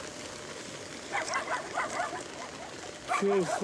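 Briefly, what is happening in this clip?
Short bursts of a person's voice.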